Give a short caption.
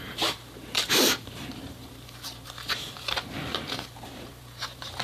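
Trading cards being flipped through by hand: faint clicks and soft slides of card stock against card stock.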